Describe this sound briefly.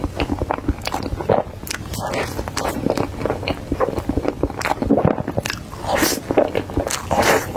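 Close-miked mouth sounds of someone biting and chewing a matcha crepe cake.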